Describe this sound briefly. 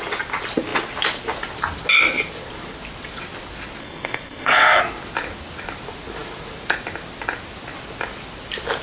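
Eating oyster pancakes (gul-jeon): chewing and biting, with scattered clicks of chopsticks on the plate and sauce bowl.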